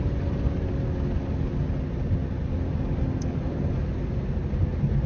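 Cabin sound of a BMW M340i's turbocharged inline-six cruising at highway speed: a steady low road and tyre rumble under a faint engine hum, which fades out about four seconds in.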